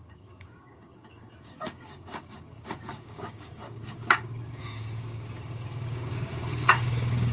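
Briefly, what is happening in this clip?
A knife scraping and cutting at a plastic ballpen barrel being shaped into a whistle, in rapid repeated strokes with a few sharper clicks.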